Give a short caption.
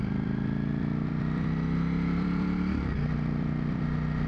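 Ducati Streetfighter V4's Desmosedici Stradale V4 engine pulling through the gears.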